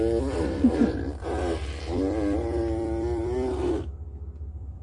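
A toddler imitating a string trimmer engine with his mouth: a pitched vocal motor noise in two stretches, the second held at a steady pitch. It stops about a second before the end.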